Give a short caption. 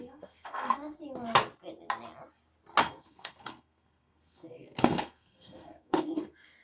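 A girl talking, with small plastic toys and trinkets knocking and clattering as they are packed into a box.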